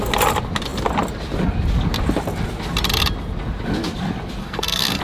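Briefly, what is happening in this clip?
Sailboat winch and rigging being worked to set the headsail: ratcheting and line running through the blocks in about five short bursts, over a low steady rumble.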